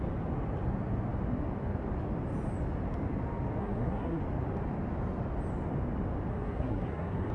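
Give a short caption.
Steady outdoor city ambience: a constant low hum of the surrounding city.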